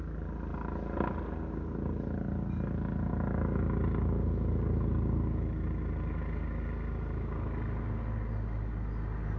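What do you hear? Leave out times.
Police helicopter circling overhead.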